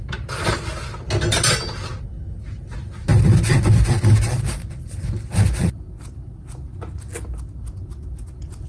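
Serrated bread knife sawing through the hard crust of a sourdough loaf on a wooden cutting board: rasping strokes, loudest about three and a half seconds in, then much quieter with only faint ticks.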